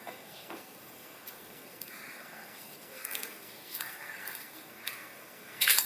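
A bird calling several times in short calls through the middle. Near the end comes a quick cluster of sharp clinks as a steel spoon strikes a small steel bowl of sugar.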